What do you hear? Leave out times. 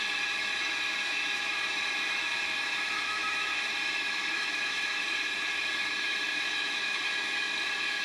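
DB class 101 electric locomotive standing coupled to its train with its on-board equipment running, giving a steady, high-pitched whine made of several tones at once.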